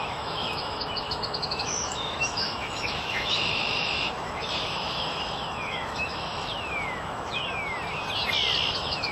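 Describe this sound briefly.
Birds singing.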